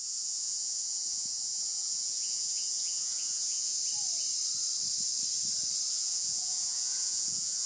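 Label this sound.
insects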